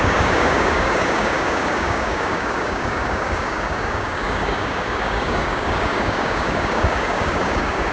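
Steady rushing of wind and sea on an open pier, with the wash of water against the sea wall and low buffeting of wind on the microphone.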